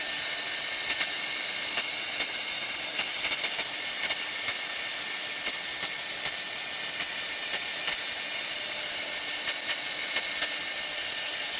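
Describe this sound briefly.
CNC router spindle running steadily at high speed while its bit carves a relief into a wood panel: a steady high whine over the hiss of cutting.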